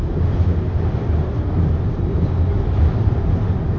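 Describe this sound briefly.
1972 MAN GTW 72 car of the Wuppertal suspension railway, heard from inside, running along its overhead rail: a steady low rumble of the electric car that grows louder as it gathers speed.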